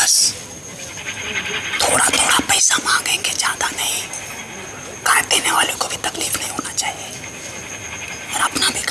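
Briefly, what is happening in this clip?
Men talking in low, whispered voices, in four short bursts with pauses between them.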